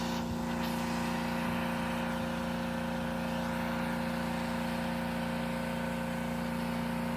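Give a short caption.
Truck-mounted carpet-cleaning machine running steadily, its engine and vacuum blower giving a loud, even hum with a whine that holds one pitch. There is a constant rush of air over it.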